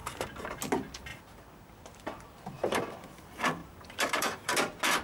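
Irregular clicks, knocks and light rattles from handling parts in an open car engine bay, with the loudest cluster of knocks about four seconds in.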